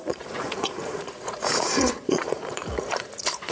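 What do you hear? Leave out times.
Close-miked slurping and chewing of fettuccine noodles in cream sauce, in repeated bursts.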